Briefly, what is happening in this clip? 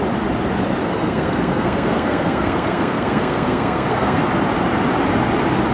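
Steady city street noise of passing traffic.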